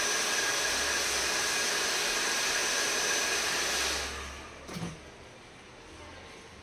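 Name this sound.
hair dryer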